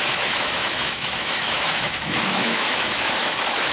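Continuous crackly rustling of a puppies' nylon play tunnel and the newspapers beneath it as puppies scramble over, chew and shake it.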